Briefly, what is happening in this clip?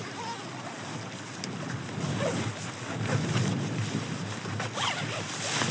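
Wind blowing over the microphone on an exposed fell top, a steady rushing with stronger gusts. It is mixed with rustling and handling noises of camping gear.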